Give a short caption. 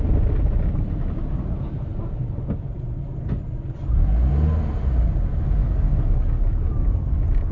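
Car driving on a cobblestone road: a steady low rumble of tyres and engine.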